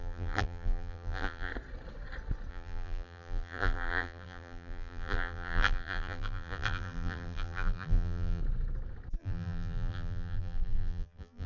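Breaking surf and heavy rumbling buffeting on an action camera's microphone aboard a small outrigger boat, with scattered knocks of the hull and rigging. A steady low engine hum comes in about seven and a half seconds in.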